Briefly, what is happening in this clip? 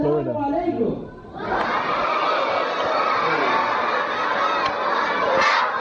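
Large audience in a hall cheering and shouting.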